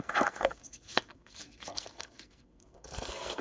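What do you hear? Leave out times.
Foil wrappers of baseball card packs being torn open and crinkled by hand, in irregular rustling, crackling bursts with short pauses between them.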